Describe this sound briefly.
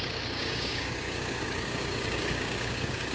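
Tractor engine running steadily under load, driving a thresher that is threshing pearl millet heads. The tone shifts abruptly a few times.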